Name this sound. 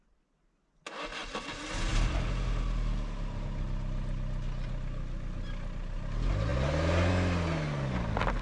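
car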